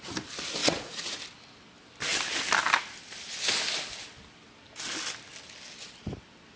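Packaging being handled: plastic bags and cardboard boxes rustling and crinkling in irregular bursts, with a dull thump near the end.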